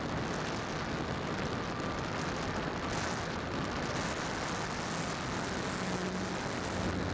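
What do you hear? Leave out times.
E-flite Apprentice S 15e RC trainer heard from on board in flight: its electric motor and propeller run steadily under constant wind rush on the small camera's microphone.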